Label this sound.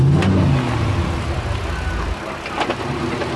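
SUV engine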